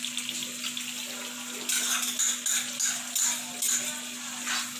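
Metal spoon scraping and tapping against a small ceramic bowl as curd is scooped out into a pan. A quick run of sharp scrapes and taps over about two seconds, then a softer one near the end, over a steady low hum.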